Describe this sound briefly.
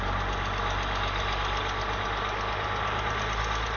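Crawler bulldozer's diesel engine running steadily under load while the blade pushes wet soil; the engine note shifts a few times.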